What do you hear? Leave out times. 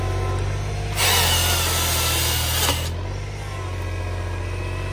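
Homemade mini harvester-forwarder's 25-horsepower engine running under hydraulic load.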